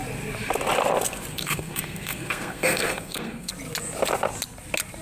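Irregular light clicks and taps, a few every second, as small plastic toy animals are dragged on a string across rough concrete.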